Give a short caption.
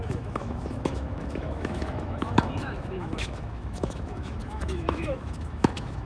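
Tennis balls struck by rackets and bouncing on a hard court during doubles rallies: sharp pops at irregular intervals.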